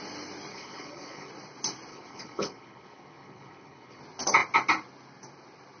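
Stitched fabric rustling as it is pulled from the sewing machine and slid across the table, with a few sharp clicks and a quick cluster of louder clicks about four and a half seconds in.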